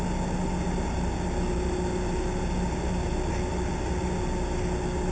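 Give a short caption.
Piston engine and propeller of a single-engine light plane, heard from inside the cabin as a steady drone.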